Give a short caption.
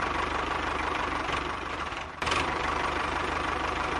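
Insects chirping steadily.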